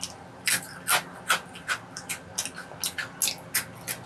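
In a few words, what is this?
snack chewing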